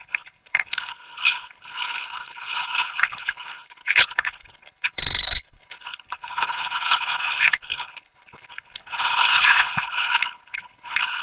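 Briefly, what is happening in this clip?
Irregular scraping and rattling picked up underwater by a Spydro fishing camera as it is jostled and dragged about by a hooked sturgeon, coming in bursts.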